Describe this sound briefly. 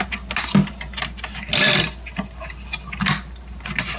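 Scattered plastic clicks and taps from a small screwdriver turning the feed gears of an opened 3D Systems Cube 3 filament cartridge, and from the cartridge being handled, as jammed filament is advanced by hand.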